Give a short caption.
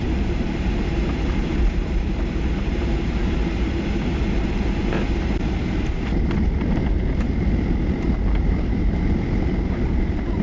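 Cabin noise inside a Boeing 737-800 taxiing after landing: a steady, heavy rumble of its CFM56 engines and the airframe.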